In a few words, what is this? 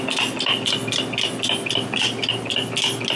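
spray bottle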